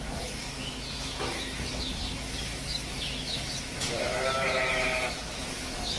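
A sheep bleating once, a wavering call of about a second, roughly four seconds in.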